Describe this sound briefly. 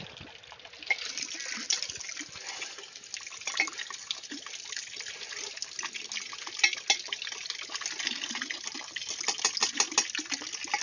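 Water running and splashing steadily.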